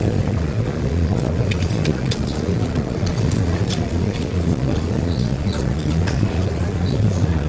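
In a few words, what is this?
shuffling feet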